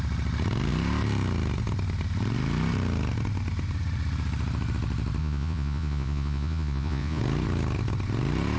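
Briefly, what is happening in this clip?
1999 Kawasaki Vulcan 1500 Drifter's V-twin exhaust, running through only a gutted primary muffler with the secondary muffler removed, on a cold engine.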